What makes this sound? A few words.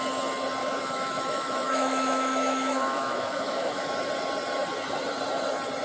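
heat gun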